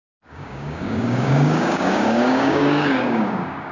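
Bentley Continental GT engine and exhaust revving: the sound starts suddenly about half a second in, the engine note climbs in pitch, peaks near the three-second mark, then drops back and fades.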